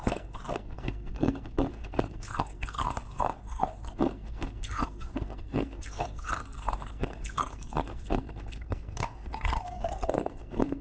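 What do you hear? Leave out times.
Hard ice cubes bitten and chewed right at a clip-on microphone: a dense, unbroken run of crunches.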